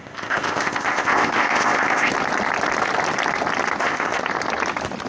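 A large audience applauding: many hands clapping together, starting about half a second in and tapering off near the end.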